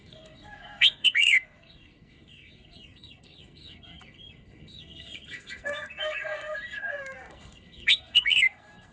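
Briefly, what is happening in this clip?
Red-whiskered bulbul singing four loud, short, high whistled phrases, with steady high chirping between them.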